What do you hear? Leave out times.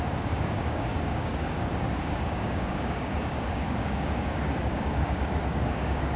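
Slow-moving BNSF grain train of covered hopper cars rumbling past, heard from inside a car. The sound is steady and builds gradually.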